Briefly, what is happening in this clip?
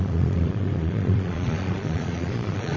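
Steady low rumble of road and engine noise from a car driving along a road.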